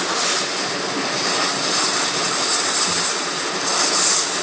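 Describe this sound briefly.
Multiplaz 3500 steam-plasma torch hissing and crackling as its arc fusion-welds metal without filler rod.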